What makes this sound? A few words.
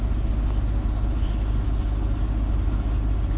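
rumble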